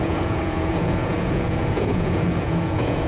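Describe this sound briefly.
Running sound of a JR 413-series electric motor car (MoHa 412) under way, with its MT54 traction motors and gearing humming at a steady pitch over rumbling wheel and rail noise.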